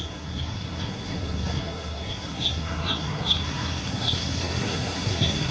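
Baby chicks peeping: short, high cheeps that each fall in pitch, four in a quick run at the start and about half a dozen more after a short pause. A low steady rumble runs underneath.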